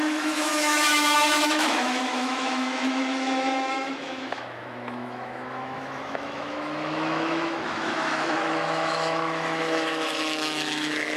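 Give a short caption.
A Maserati MC12 GT1 race car's V12 passes at speed.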